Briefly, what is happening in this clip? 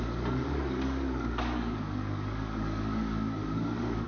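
Superbike engine running as it is ridden away, the revs repeatedly rising and falling with throttle and gear changes.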